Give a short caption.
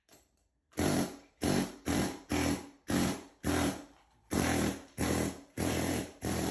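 Husky pneumatic air hammer with a chisel bit chipping hardened concrete off a concrete floor.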